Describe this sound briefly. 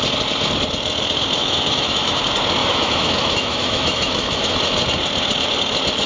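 Enduro dirt bike engines running through a road ride, with a steady high hiss throughout.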